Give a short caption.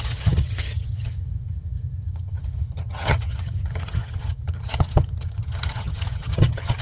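Plastic wrapping torn and crinkled off a cardboard box of 2020 Bowman Draft baseball cards, with scattered knocks and rustles as the box is handled and opened.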